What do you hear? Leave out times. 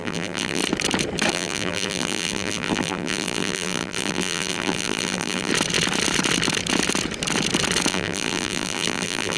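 Bicycle ridden hard over a rough dirt and grass trail: a steady, dense rattling and crackling from the bike and the jolting camera mount, over tyre noise on the dirt.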